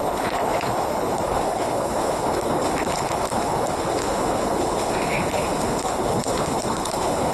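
Small campfire of damp sticks burning, with scattered sharp pops and crackles over a steady soft hiss; the two loudest pops come near the end.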